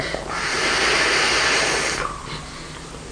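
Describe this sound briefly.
A man vaping an e-cigarette, breathing in and out.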